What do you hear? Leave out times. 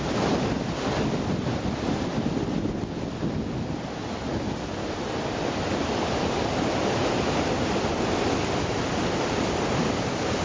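Steady rushing of the Salto Grande waterfall and the white-water rapids above it on the Paine River, a dense, unbroken wash of water noise. Wind buffets the microphone at times.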